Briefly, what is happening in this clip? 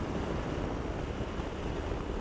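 Steady wind rush buffeting the helmet-cam microphone at road speed, with the Royal Enfield Interceptor 650's parallel-twin engine running evenly underneath at a constant cruise.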